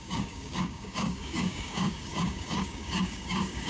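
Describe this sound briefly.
LMS Jubilee class three-cylinder 4-6-0 steam locomotive 45596 Bahamas working a train past with hissing steam.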